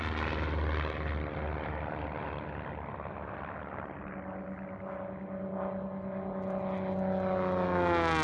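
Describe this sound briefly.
Sport-class propeller race planes flying low past the pylon one after another, each engine note dropping sharply in pitch as it goes by. There are about seven passes.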